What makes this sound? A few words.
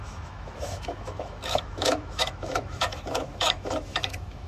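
mower engine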